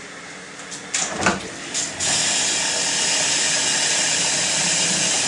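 Darkroom film or print processing machine being started: a few clicks and a sharp knock, then from about two seconds in the machine runs with a steady, even whirring hiss.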